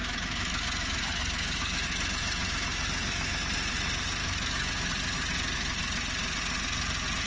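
Suzuki Every Wagon's K6A 660 cc turbocharged three-cylinder engine idling steadily, heard up close in the open engine bay.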